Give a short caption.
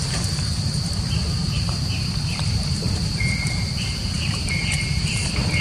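Insects droning steadily on one high note, over a low rumble.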